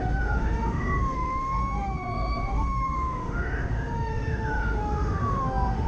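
Fire engine siren wailing in slow rising and falling sweeps, several wail lines overlapping and crossing, heard from inside the cab over the truck's steady engine and road noise.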